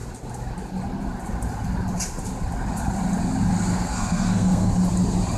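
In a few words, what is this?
vehicle engine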